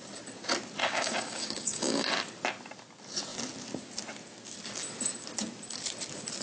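Adhesive vinyl stencil lettering being picked at with fingernails and peeled off a wooden sign through a coat of dried paint. It makes irregular soft crackling, ticking and rustling.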